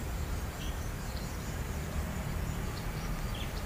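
Outdoor ambience: a steady low rumble with a few faint, short high-pitched chirps scattered through it.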